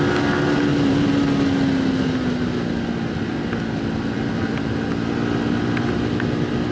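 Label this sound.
motorcycle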